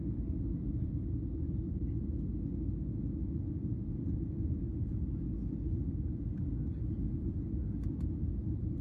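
Steady low rumble of an airliner cabin during descent: engine and airflow noise heard from a window seat over the wing.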